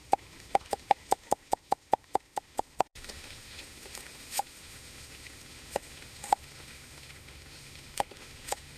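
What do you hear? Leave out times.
Meat cleaver chopping garlic and shallots on a wooden chopping board. Scattered single chops.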